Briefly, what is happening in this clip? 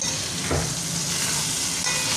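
A metal spoon stirring and scraping thick egusi (ground melon seed) frying in tomato paste in an aluminium pot, over a steady sizzle.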